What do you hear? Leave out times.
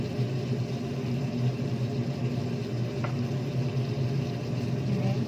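Pieces of meat sizzling with spices in a stainless steel pot as they are stirred with a wooden spoon, with a few sharp knocks of the spoon against the pot.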